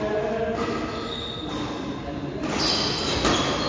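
Badminton hall sounds: rackets striking a shuttlecock and shoes squeaking on the court, with voices echoing in the large hall.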